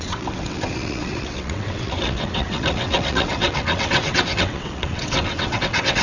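The nail file of a Swiss Army knife rasping along the edge of a small wooden part in quick short strokes, smoothing off a rough edge. The filing starts about two seconds in and pauses briefly near the end before a few more strokes.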